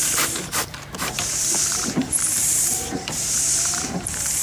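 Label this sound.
windshield wipers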